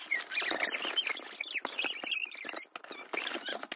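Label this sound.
paper rustling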